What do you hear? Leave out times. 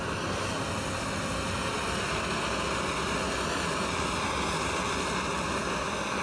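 Handheld gas blowtorch lit and running, its flame playing on a magnesium oxide board.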